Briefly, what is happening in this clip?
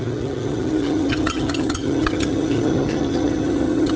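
Steady mechanical hum of kitchen equipment.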